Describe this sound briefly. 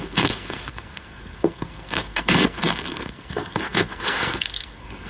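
Utility knife slicing along the packing tape and cardboard of a parcel, with irregular scraping, rustling and handling of the box.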